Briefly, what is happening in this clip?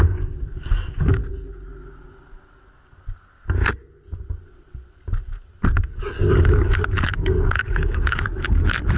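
Bicycle riding on a snow-covered road, heard from a camera mounted on the bike: a steady low rumble of wind and tyres with frequent sharp rattles and clicks.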